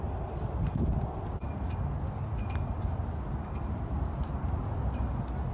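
Outdoor ambience on an open putting green: a steady low rumble and hiss, with one short thump about half a second in and a few faint ticks.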